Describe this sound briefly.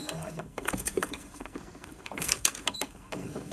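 Brother F420 sewing machine stitching slowly in short stop-start runs: a low motor hum that comes and goes, with clicks from the needle mechanism.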